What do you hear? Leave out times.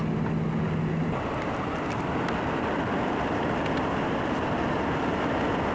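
Steady road noise of a car driving on a highway: engine, tyres and wind rush together.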